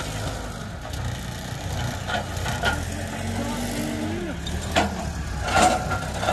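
Genie GTH-5519 telehandler's diesel engine running steadily, its pitch rising briefly a little after halfway, with several sharp knocks and clanks over it.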